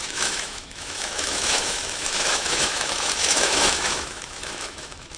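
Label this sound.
paper wrapping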